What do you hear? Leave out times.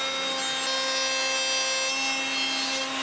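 An electric power tool running steadily on wood.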